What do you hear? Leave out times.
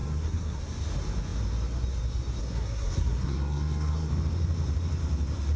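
Sportfishing boat's engine running steadily under way, a loud, even low drone, with water churning at the stern.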